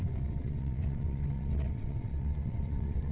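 Airliner cabin noise while the plane rolls on the runway just after landing: a loud, steady low rumble of engines and wheels.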